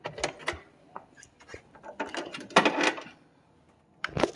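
Hand work on a car door's lock and latch hardware: a string of short mechanical clicks and clacks, with a denser clatter about three seconds in and a sharp knock near the end.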